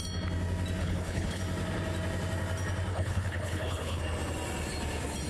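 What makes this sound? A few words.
crossing bell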